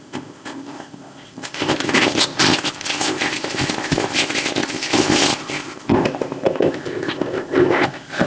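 Clear plastic shrink wrap being torn and peeled off a small cardboard game box, crinkling and crackling in quick, irregular snaps. It starts about one and a half seconds in and goes on almost without a break.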